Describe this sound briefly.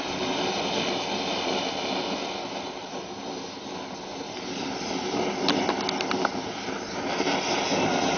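A 36 V lithium battery pack burning in thermal runaway.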